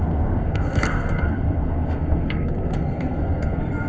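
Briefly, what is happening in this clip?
Steady low engine and road rumble inside a Luidor-225019 minibus (GAZelle Next) cabin while it drives, with a few faint clicks and rattles.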